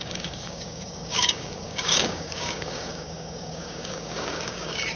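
Fabric of a one-piece pop-up shower tent rustling and rubbing as it is handled and unfolded, with two louder rustles about a second and a half and two seconds in.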